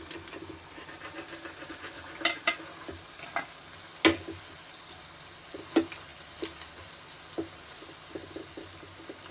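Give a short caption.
Cauliflower bajji deep-frying in hot oil in a steel kadai, a steady sizzle, while a perforated steel skimmer stirs them. The skimmer gives several sharp metal clinks against the pan at uneven intervals.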